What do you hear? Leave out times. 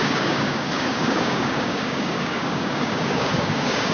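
Small waves breaking and washing over a pebble beach, a steady hiss.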